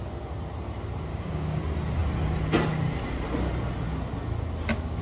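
Low, steady engine rumble of a nearby motor vehicle, growing louder about a second in, with two short sharp clicks of cutlery against a plate.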